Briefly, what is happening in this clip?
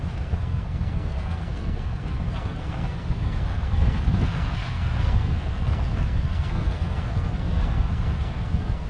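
Wind buffeting the microphone as a steady low rumble, over the hiss of sea water washing against a rock breakwater, which swells now and then.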